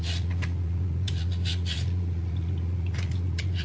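A vegetable peeler scraping the skin off a potato in short strokes, in several quick runs. A steady low hum runs underneath and is the loudest sound.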